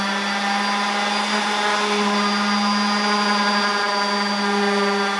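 Electric random orbital sander running steadily on a sheet of plywood: a constant-pitched whine.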